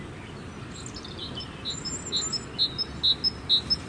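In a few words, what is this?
animal chirp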